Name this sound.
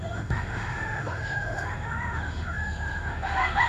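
rooster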